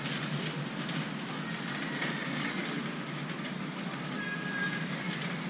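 Steady, loud low rumble of background noise, with a few faint, short high chirps.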